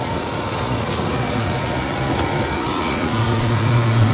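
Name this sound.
engine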